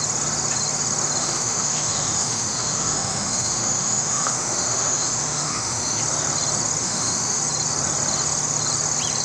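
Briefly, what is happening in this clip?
A steady, high-pitched insect chorus trilling without a break, with a low steady hum beneath it and a few faint, short bird chirps.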